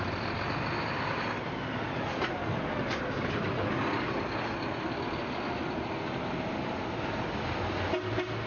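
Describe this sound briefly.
Heavy decorated trucks (dekotora), built with split-manifold exhausts, pulling out and passing.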